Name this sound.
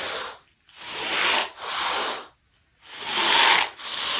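carpet rake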